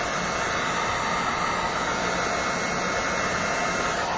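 Electric heat gun running steadily, an even rush of blown hot air and fan noise, as it reheats a rolled scrap of Worbla thermoplastic. It cuts off abruptly at the very end.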